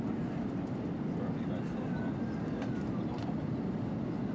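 Airbus A321-211 cabin noise on approach: a loud, steady rumble of the CFM56 engines and airflow over the wing, heard from a window seat.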